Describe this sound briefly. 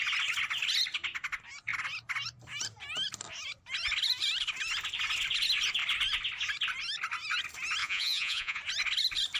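Yellow-vented bulbuls (trucukan) calling noisily together: a loud, continuous jumble of overlapping chirps and chattering notes from several birds at once.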